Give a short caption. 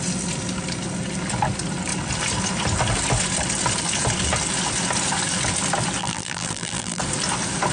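Diced bacon sizzling in a nonstick frying pan, stirred with a wooden spatula.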